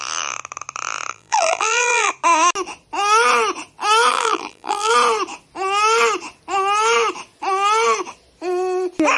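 Newborn baby crying: a fainter cry at first, then a run of short, regular wails, about one a second, each rising and falling in pitch. A louder cry starts near the end.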